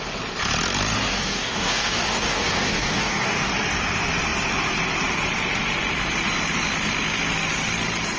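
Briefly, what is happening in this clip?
Diesel farm tractor engine running steadily as it pulls two trailers loaded with sugarcane past.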